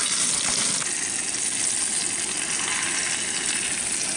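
Whole brook trout frying in hot butter in a stainless steel pan on a propane camp stove, sizzling steadily. The sizzle drops suddenly to a lower level about a second in.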